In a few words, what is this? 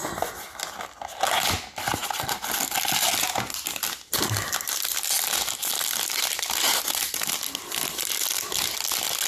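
foil wrapper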